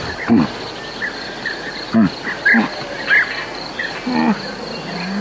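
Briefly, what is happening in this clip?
Dromedary camel making a string of short, low grunting calls.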